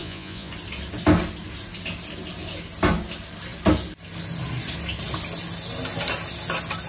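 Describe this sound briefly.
Dishwashing at a stainless steel sink: pots, pans and utensils clanking against each other and the sink, with water running from the tap for much of it. The clatter comes in irregular bursts, some of them loud.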